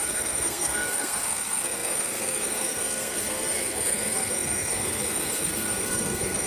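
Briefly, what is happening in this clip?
Steady jet-airliner noise on the ramp: a high, even whistle above a continuous rushing hiss, with no change in pitch or level.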